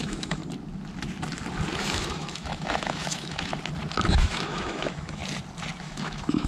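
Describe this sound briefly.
Rustling and snapping of twigs and dry pine-needle litter, with footsteps on the forest floor, as someone reaches in and moves through undergrowth; quiet.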